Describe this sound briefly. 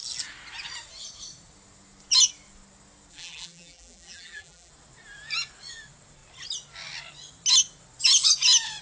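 A parrot calling in a long run of short, high squawks and chirps, irregularly spaced, some sliding quickly in pitch, with a few louder harsh squawks among them.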